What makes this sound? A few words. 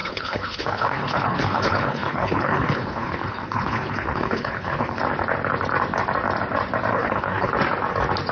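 firecracker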